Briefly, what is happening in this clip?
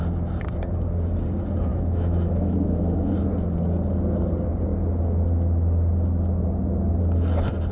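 Steady low hum, like a motor running, with a constant pitch.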